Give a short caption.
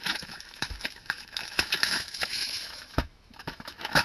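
Foil booster-pack wrappers crinkling and tearing as packs of trading cards are handled and opened.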